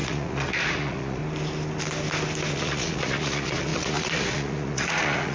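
Plastic bubble wrap around a power supply crinkling and rustling as it is handled, slit with a knife and peeled open, with many scattered sharp crackles. A steady low hum runs underneath.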